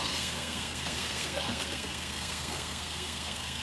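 A car engine idling steadily, a low, even hum with no change.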